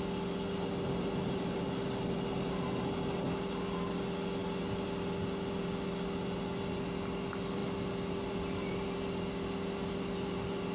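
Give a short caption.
A ship's diesel engine running at a constant speed, a steady even hum.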